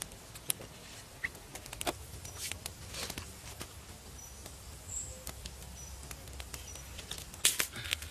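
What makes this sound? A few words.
campfire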